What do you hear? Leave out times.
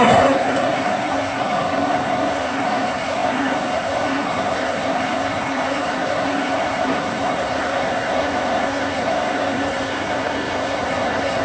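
Small metal lathe starting up.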